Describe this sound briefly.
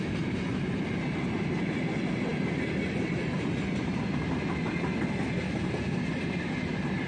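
Freight train of open gondola wagons rolling past at speed: a steady rumble and clatter of steel wheels on the rails, with a faint high metallic ringing above it.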